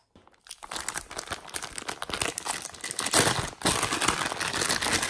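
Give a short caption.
Scattered small clicks and sticky crackles as slime tubs and pouches are handled.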